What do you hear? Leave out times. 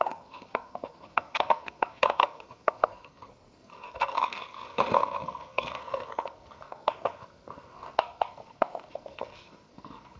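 Gordon Setter puppy chewing and batting an empty plastic bottle: irregular crackles and knocks of the plastic, in bursts with short pauses.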